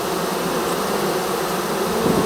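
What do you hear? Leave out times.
A dense mass of honey bees buzzing steadily at close range inside a hive box: a newly caught after-swarm.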